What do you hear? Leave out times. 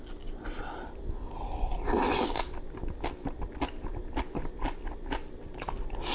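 Close-miked eating: chewing and crunching of noodles and fresh kimchi, with wet mouth clicks throughout.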